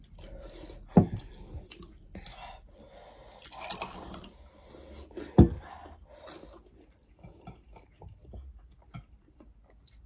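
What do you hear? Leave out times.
Close wet mouth sounds of eating by hand: lip smacking and chewing.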